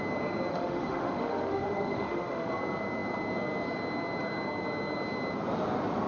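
A shinkansen door-closing warning tone: one steady high tone that sounds as the train's doors slide shut and stops about five seconds in. A constant hum of platform noise runs underneath.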